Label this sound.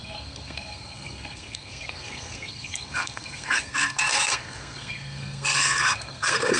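kettle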